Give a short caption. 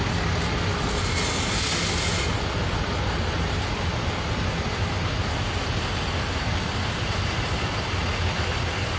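A line of tow trucks passing: a steady rumble of heavy truck engines and road noise.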